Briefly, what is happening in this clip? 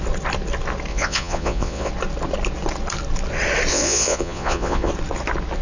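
Close-miked eating of seasoned fried chicken: bites and crunches into the coated meat, chewing, and small wet mouth clicks throughout, with a few louder crunches along the way.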